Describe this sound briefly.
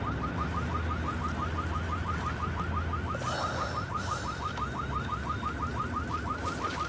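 Car alarm warbling in a fast, even rhythm, set off by a nearby explosion, over a low rumble.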